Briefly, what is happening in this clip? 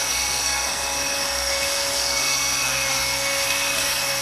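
Align T-Rex 250 electric RC helicopter running steadily in flight: the high whine of its brushless motor and drive gears with the rotor buzz, holding an even pitch.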